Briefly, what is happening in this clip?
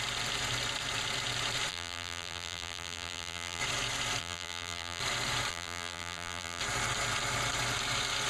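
Shop vac running steadily, its hose driving a Lego inline four-cylinder air engine whose pistons clatter rapidly.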